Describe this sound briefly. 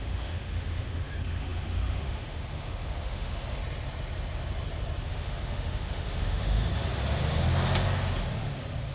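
Freightliner Cascadia's diesel engine running, heard from inside the cab.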